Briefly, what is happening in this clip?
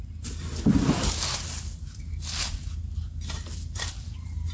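Wood-chip mulch being scooped out of a tipped plastic wheelbarrow and dropped onto the soil.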